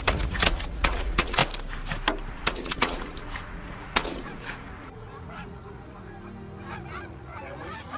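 Several shotguns firing in a rapid volley at geese over the first four seconds or so, with goose calls between the shots. After that, a flock of geese honking.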